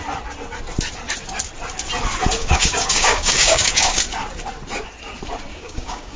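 A dog panting, with scattered short taps and scuffs.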